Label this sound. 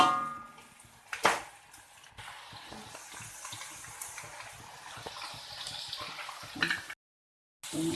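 frying food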